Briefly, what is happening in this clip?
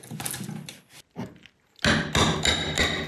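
A cured epoxy resin casting being broken out of its mold: the laminate band is peeled away and a screwdriver pries between the resin and the base board, giving irregular cracks, knocks and scrapes with a brief squeak.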